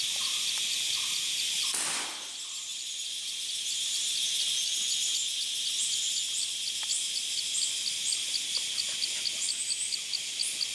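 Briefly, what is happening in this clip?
Forest insects chirring in a steady high chorus.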